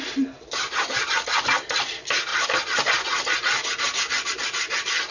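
A dry soft pastel stick rubbed back and forth on paper, a quick, even run of scratchy strokes, several a second, starting about a second in.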